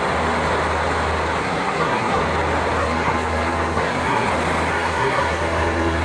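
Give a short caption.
KiHa 40 series diesel railcar pulling away from a station.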